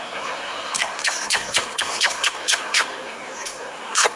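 Otters calling: a rapid series of short, sharp, high-pitched chirps, about four a second, starting about a second in. They pause for about a second, then resume near the end.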